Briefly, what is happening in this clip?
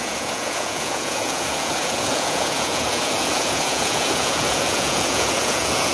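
Water pouring down a small concrete outlet, a loud steady rush.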